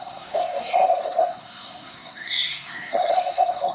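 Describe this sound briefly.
A dove cooing in two low phrases.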